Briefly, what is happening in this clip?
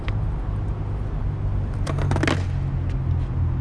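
Skateboard wheels rolling on concrete with a steady low rumble.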